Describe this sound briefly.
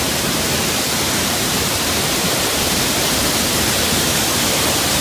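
Waterfall: a loud, steady rush of falling water.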